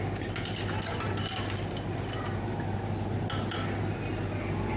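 Metal spoon stirring a glass of iced lemonade, giving light, scattered clinks against the glass and ice, with a louder clink near the end.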